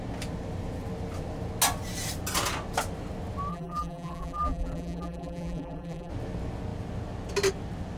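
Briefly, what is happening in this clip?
Food truck kitchen: a steady hum from the ventilation and cooking equipment.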